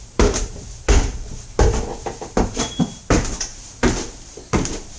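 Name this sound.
footsteps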